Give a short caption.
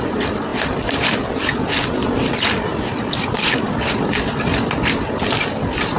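Gloved hands tossing julienned radish and cucumber with chili flakes in a stainless steel bowl: faint, irregular wet squishing and crackling with scattered light clicks.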